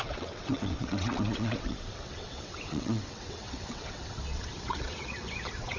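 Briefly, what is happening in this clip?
Shallow stream water rippling and splashing around a wader's legs, with scattered small knocks and clicks.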